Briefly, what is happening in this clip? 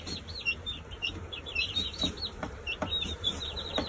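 A small flock of young pullets peeping constantly, a dense chatter of many short, high, falling chirps, with a few faint clicks underneath.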